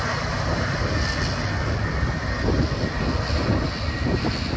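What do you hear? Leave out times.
Boeing 737-800 with two CFM56-7B turbofans at take-off thrust.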